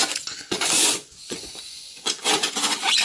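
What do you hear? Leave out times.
Utility knife blade sawing through an expanded-polystyrene foam cooler lid: irregular scratchy scraping strokes with brief pauses.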